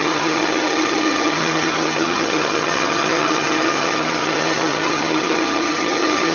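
CNC lathe's live-tooling spindle milling a flat on a metal part for a hexagon: a steady machine whir with several steady whining tones. A lower hum joins about a second in.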